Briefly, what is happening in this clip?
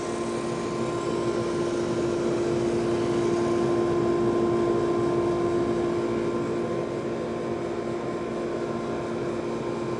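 SuperMax 19-38 combo drum/brush sander with a wire brush head spinning up.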